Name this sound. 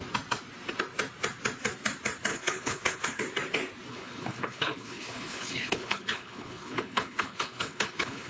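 hammer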